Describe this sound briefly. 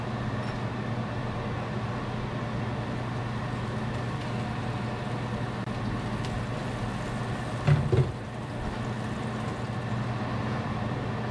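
Knife chopping on a cutting board.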